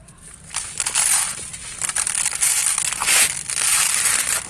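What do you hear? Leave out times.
Dry sand-cement clumps crushed and crumbled between the hands, the loose grains pouring back onto a bed of dry sand with a dry, crackling hiss, handful after handful.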